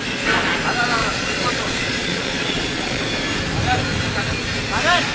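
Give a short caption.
Indistinct distant voices calling across an open field over a steady low machine-like hum.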